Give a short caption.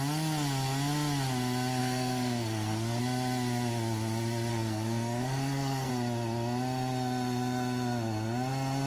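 Husqvarna two-stroke chainsaw cutting into the base of a standing tree trunk at full throttle, its pitch wavering as it loads in the cut.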